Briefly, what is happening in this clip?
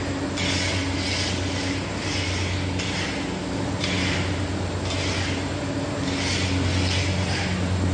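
Steam-heated mawa (khoya) making kettles running: the geared motors driving the stirrers give a steady low hum.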